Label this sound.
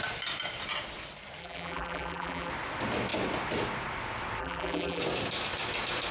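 kitchen tap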